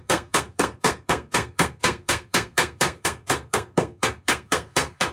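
Small hammer rapidly peening a copper rivet in the wooden planking of a dory, a steady run of sharp metallic blows at about five a second that stops abruptly at the end.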